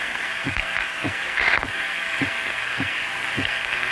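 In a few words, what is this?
heartbeat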